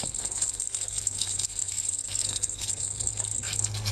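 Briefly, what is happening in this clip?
Budgerigar chirping and warbling: a long run of short, quick high chirps and squeaks.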